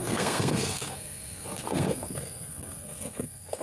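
Rustling and scraping with a few knocks as a cardboard box holding the parts of a cordless brush cutter is pulled close and handled, loudest about a second in and again around two seconds. A steady high-pitched whine runs underneath.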